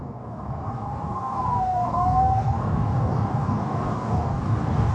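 Atmospheric opening of a Viking folk metal recording: a low rumbling noise swells up out of silence. Over it, two wavering high tones bend together and fade out about halfway through.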